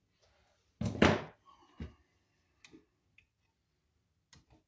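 Small handling sounds of a wall switch being worked with a screwdriver while its terminal screw is tightened down on the wire: one louder scrape about half a second in, a click shortly after, then a few faint clicks and taps.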